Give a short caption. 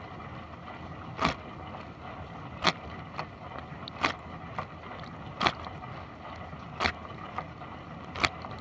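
Dishwasher wash cycle heard from inside the tub: a steady rush of spraying water.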